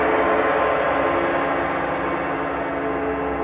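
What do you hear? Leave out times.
Several large hanging gongs played with mallets, blending into one dense, sustained wash of overtones.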